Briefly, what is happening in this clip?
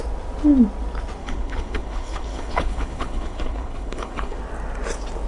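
Close-miked crunching and chewing of raw green vegetables, with many small crisp clicks.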